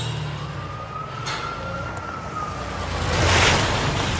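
Sports car engine idling with a low steady rumble, overlaid by a single long tone that rises slightly and falls away; a loud whoosh swells near the end.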